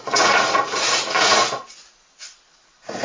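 Hand saw ripping a cedar shiplap board lengthwise in rasping back-and-forth strokes, which stop about halfway through and start again shortly before the end.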